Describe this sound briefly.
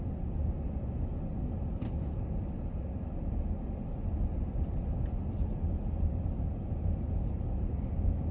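Steady low rumble of road and engine noise heard inside a car's cabin while driving at highway speed.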